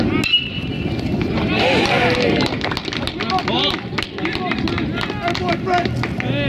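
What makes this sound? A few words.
baseball bat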